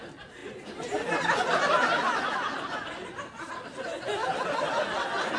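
Studio audience laughing and chuckling through a long pause, the laughter dipping briefly and then swelling again about a second in.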